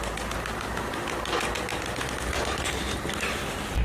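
Van high-flyer pigeons' wings flapping as two birds are released and take off, a quick, irregular run of sharp wing claps.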